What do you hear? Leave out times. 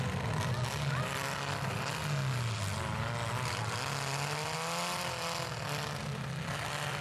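Several mini demolition derby cars' engines revving hard at once, their pitches rising and falling over each other as the cars push and ram in the dirt arena.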